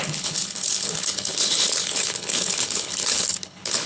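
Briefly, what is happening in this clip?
Thin plastic packaging crinkling and rustling continuously with many small crackles as hands work a clear plastic sleeve around a rolled diamond-painting canvas and small zip bags.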